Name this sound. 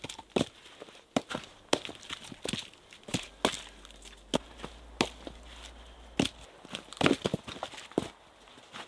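firewood logs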